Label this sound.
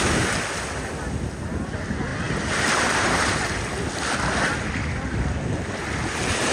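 waves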